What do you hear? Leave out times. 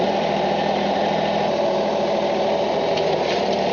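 Branson 2515H compact tractor's 25-horsepower diesel engine running steadily while its loader bucket, fitted with a tooth bar, digs into hard red clay.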